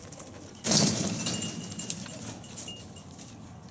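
A sudden jangling rattle about a second in that fades over the next second, followed by a few faint, short high peeps from meerkats.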